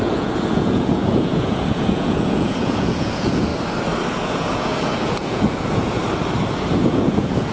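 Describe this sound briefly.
Jet engines of a Boeing 777-300 at takeoff thrust during its takeoff roll: a steady, even rush of engine noise, mixed with wind on the microphone.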